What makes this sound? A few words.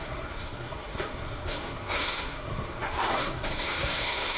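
ticking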